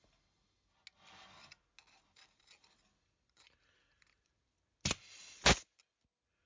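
Pneumatic air punch/flange tool cycling on a thin steel sheet held in its jaws: a sharp snap, a brief rush of air, and a second sharp snap about two-thirds of a second later. Fainter rustles of the sheet metal being handled come earlier.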